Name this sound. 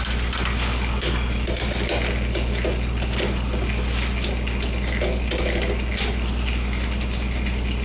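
screwdriver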